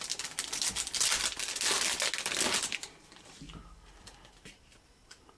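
Foil wrapper of a Panini Chronicles football card pack being torn open and crinkled, a dense crackle for about three seconds, loudest around the middle, then fading to faint rustling.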